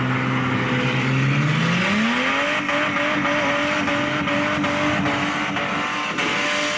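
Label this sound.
burnout car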